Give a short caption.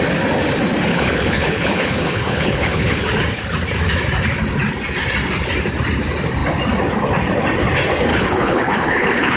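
Freight train cars rolling past at close range, a mix of boxcars, tank cars and covered hoppers, their steel wheels running on the rails. The sound is loud and steady.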